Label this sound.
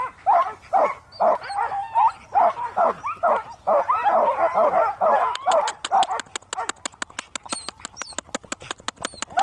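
dog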